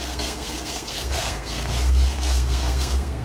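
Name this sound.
whiteboard eraser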